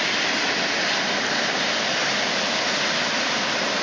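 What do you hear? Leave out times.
A BNSF freight train approaches and passes below.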